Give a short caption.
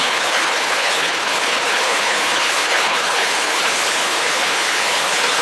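Tri-axle double-decker bus idling, a steady engine hum under a broad hiss.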